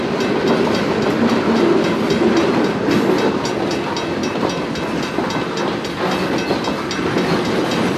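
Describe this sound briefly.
Reading & Northern diesel freight locomotives sounding their multi-tone air horn for a grade crossing.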